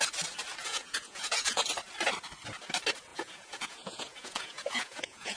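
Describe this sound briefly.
Irregular scraping and light knocks of a hand scoop working concrete mix out of plastic buckets.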